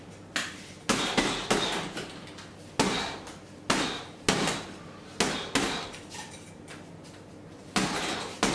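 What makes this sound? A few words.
punching bag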